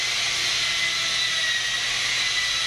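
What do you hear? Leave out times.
Electric rotary polisher with a foam pad running steadily against a car windshield.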